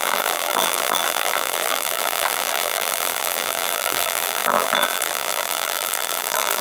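Thick tomato-and-vegetable sauce sizzling in a saucepan while a spoon stirs in ketchup, with a steady hiss and several sharp knocks and scrapes of the spoon against the pan, the loudest a pair about four seconds in.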